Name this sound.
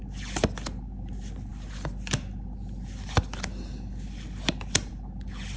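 trading cards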